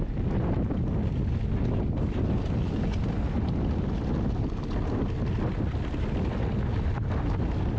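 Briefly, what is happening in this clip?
Heavy wind buffeting on an action camera's microphone over mountain-bike tyres rolling on gravel.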